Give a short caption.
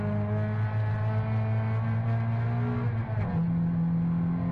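Toyota racing car's engine heard from inside the cockpit, running loud at high revs under load, its pitch slowly climbing as the car accelerates.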